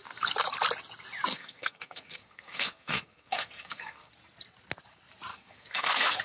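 Hands groping and splashing in shallow, muddy pond water while feeling for fish: uneven sloshing in bursts, the strongest about half a second in and again near the end, with scattered sharp clicks and drips between.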